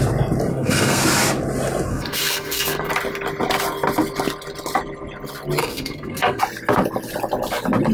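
Cardboard box flaps and plastic wrapping rustling and rubbing as a boxed monitor is lifted out of its packaging, with a couple of sharp knocks about two-thirds of the way through.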